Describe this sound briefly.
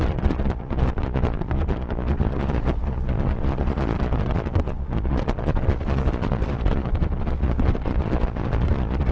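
Wind rushing and buffeting over the microphone of a camera held at a moving car's window, steady throughout, with road noise from the car underneath.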